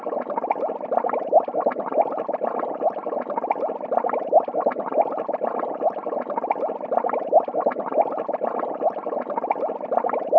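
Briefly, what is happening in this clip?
Steady bubbling water noise of an aquarium.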